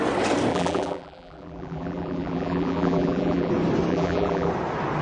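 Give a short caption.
Hot Wheels die-cast monster trucks rolling fast down a long orange plastic track, a steady rolling rattle of plastic wheels on the track.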